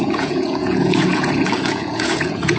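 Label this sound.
motor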